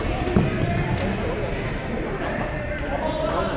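Badminton rackets striking shuttlecocks: several sharp hits over steady background chatter in a large sports hall, the loudest under half a second in.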